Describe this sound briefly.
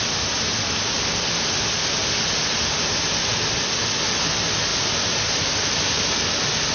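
Chitrakote Falls, a large waterfall, pouring into its plunge pool.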